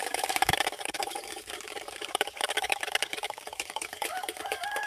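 Egg whites being beaten by hand in a stainless steel bowl: fast, even clicking strokes of the utensil against the metal bowl.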